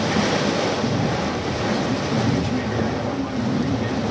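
Heavy rain beating on a car's roof and windshield, heard from inside the cabin as a steady rush.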